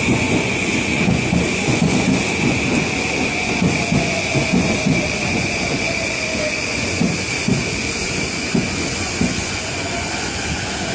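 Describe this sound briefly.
JR East E233-1000 series electric commuter train standing at the platform with a steady hum.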